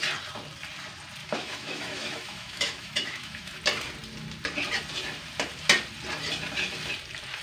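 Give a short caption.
Eggs frying in hot oil in a wok, a steady sizzle.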